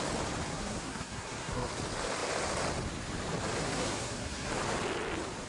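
Heavy wind rushing over an action camera's microphone while riding fast down a groomed ski slope, the rush swelling and easing with each turn. It drops away suddenly near the end.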